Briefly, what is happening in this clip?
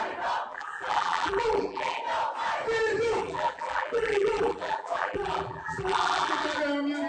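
A crowd shouting and chanting together, loud and continuous in short repeated shouts, led by a man shouting into a microphone.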